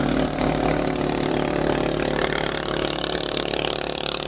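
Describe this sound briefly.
A large passenger riverboat's diesel engine running steadily at cruising speed: an even, unbroken drone under a broad rushing noise of wind and water.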